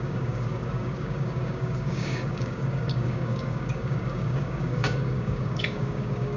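A metal fork clicks lightly on a ceramic plate twice near the end, over a steady low background hum.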